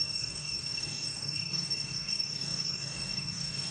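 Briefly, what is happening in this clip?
A steady high-pitched whine at one unchanging pitch, over a low rumbling hum.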